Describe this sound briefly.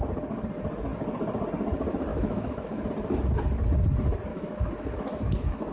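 Handling noise as a plastic mini tripod is turned over in the hands above a cardboard box, with a few light clicks, over a steady low rumble and hum.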